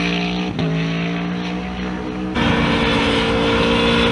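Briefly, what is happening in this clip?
Aprilia Tuono V4 R's V4 engine at speed on track, its pitch rising and falling with the throttle through the gears.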